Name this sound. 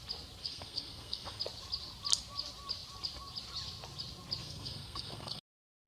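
chirping animal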